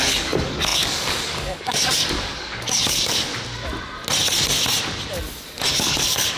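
Gloved punches hitting focus pads: a string of sharp smacks at irregular intervals.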